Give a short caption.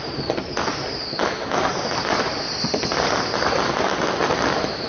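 Many New Year's fireworks going off at once, a dense run of sharp bangs and crackles.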